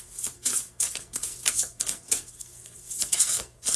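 A deck of tarot cards being shuffled by hand, the cards rattling and slapping together in quick, uneven bursts, about two to three a second.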